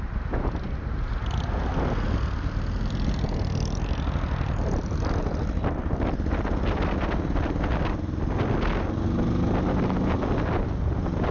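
2022 Indian Chief Darkhorse's air-cooled Thunderstroke 116 V-twin running at freeway cruising speed under heavy wind buffeting on the microphone.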